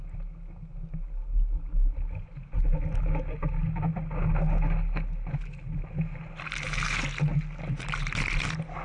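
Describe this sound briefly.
Surf washing over and around a waterproof-housed GoPro on a surfboard's nose: a steady muffled rumble with uneven sloshing and splashing.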